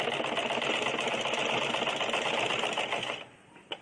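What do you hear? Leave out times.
Old black sewing machine stitching strips of cloth together.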